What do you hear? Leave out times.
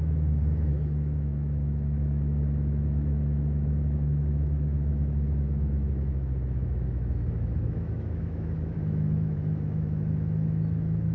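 Car engine and road noise heard from inside the moving car's cabin.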